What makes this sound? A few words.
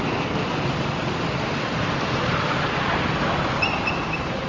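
traffic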